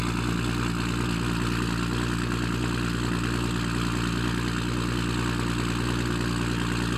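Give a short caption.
Toyota 2JZ-GTE straight-six with GSC S2 cams and a Tomei titanium exhaust idling at the tailpipe, on its cold fast idle after start-up.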